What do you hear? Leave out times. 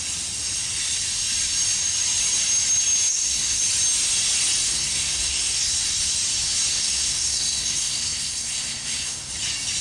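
Freight train cars' steel wheels squealing against the rails as they roll through a curve, with high steady squeals over a low rolling rumble.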